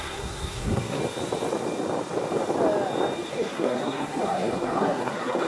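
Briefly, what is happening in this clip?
Scale RC model of a tandem-rotor Boeing CH-47 Chinook flying a low pass, its twin rotors and drive making a steady noisy whirr.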